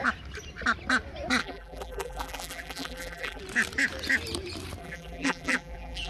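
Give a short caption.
Domestic ducks quacking.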